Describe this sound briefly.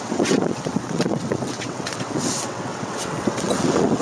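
A 1953 Willys M38A1 Jeep's original four-cylinder F-head engine idling, with wind buffeting the microphone in uneven gusts.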